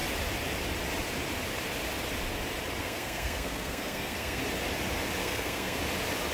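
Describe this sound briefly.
Sea surf washing and breaking against the rocks below a cliff, a steady rushing, with wind rumbling on the microphone.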